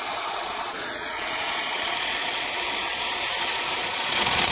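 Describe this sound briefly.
Gas torch flame hissing steadily as it burns the skin of an apple.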